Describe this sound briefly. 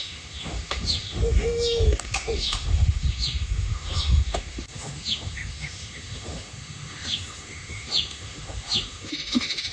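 Small birds chirping over and over in short high notes.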